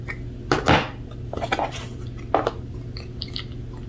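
Packaging of a gel moisturizer being handled and opened: a few sharp clicks and crinkles, the loudest about half a second in.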